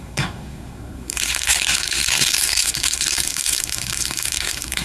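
Sweet toast sizzle crunch slime pressed and squeezed with the fingers in its jar, giving a dense run of crackling crunches from about a second in, with a single click just before.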